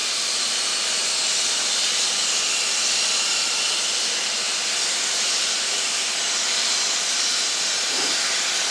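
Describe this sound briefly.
NSW 59 class steam locomotive 5917 hissing steadily as steam escapes.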